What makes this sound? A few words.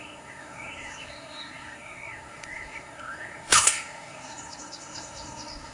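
air rifle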